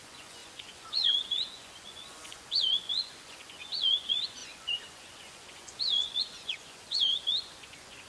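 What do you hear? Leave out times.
White-browed scrub robin singing.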